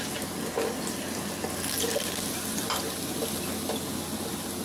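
Hot oil sizzling steadily as a battered jackfruit 'chicken' patty deep-fries in a pot, with a few light knocks and scrapes of a plastic slotted skimmer against the pot as the patty is lifted out.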